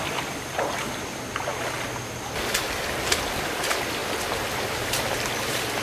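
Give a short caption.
Stream water running steadily.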